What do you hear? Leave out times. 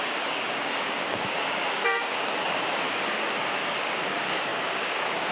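Heavy rain pouring steadily.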